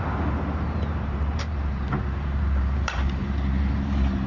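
Softball bat striking a front-tossed ball: one sharp crack about three seconds in, with a couple of faint ticks before it. A steady low hum runs underneath.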